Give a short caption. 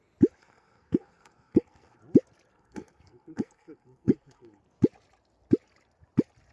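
A catfish kwok (квок), a curved metal rod with a handle, being struck into the water in a steady rhythm.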